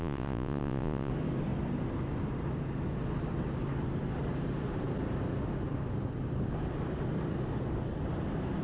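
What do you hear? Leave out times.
Riding a motor scooter in busy city traffic: the scooter's engine runs steadily amid a continuous rumble of other motorbikes and cars on the road.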